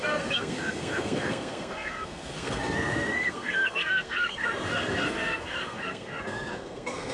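Seagulls calling with quick, repeated cries, thickest about three and a half to six and a half seconds in, over the steady wash of sea waves.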